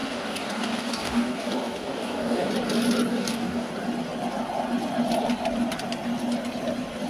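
Miniature railway train running along the track: a steady mechanical hum with rumble and occasional clicks from the wheels on the rails.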